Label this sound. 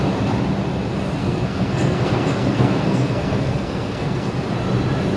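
subway train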